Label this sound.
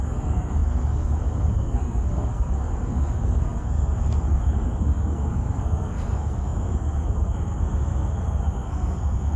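insects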